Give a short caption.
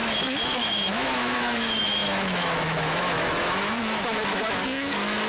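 Peugeot 106 S16 rally car's 1.6-litre 16-valve four-cylinder engine running hard on a stage, heard on board.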